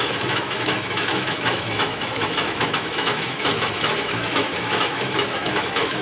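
A steady machine hum, with faint soft clicks and rustles of hands working rice-flour dough in a steel bowl.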